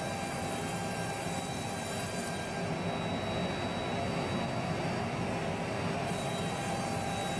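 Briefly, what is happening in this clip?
CNC router spindle milling a wood-based sheet: a loud, steady cutting noise with several thin steady tones that fade in and out as the head travels.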